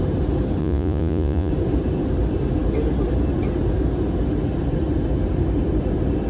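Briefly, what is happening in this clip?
Steady cabin noise of an Airbus A320neo in flight: a low rumble of airflow and its CFM LEAP-1A engines, with a faint steady hum.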